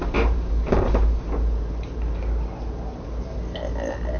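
A man gulping a drink from a glass jar mug, a cluster of short swallowing sounds about four seconds in. Before it, a few soft knocks and rustles as he walks in, over a low steady hum.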